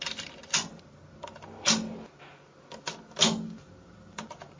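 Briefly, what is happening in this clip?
Small magnetic balls clicking and snapping against each other as hexagonal plates are built and pressed onto a stack.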